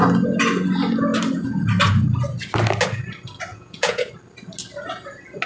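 A few sharp, isolated clicks of a small screwdriver and tools on a smartphone's housing. They come while working at a screw whose thread seems stripped. The loudest click is a little under two and a half seconds in, and two more follow over the next two seconds.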